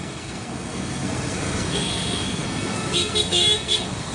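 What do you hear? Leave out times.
Street traffic with vehicle horns honking.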